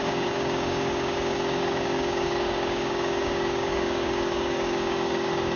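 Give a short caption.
Chris-Craft W inboard marine engine in a 1941 Chris-Craft Sportsman running, heard close up in its engine compartment.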